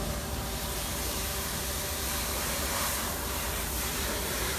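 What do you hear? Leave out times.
Street cleaner's high-pressure water hose spraying the pavement: a loud, steady hiss of the water jet with a low rumble underneath.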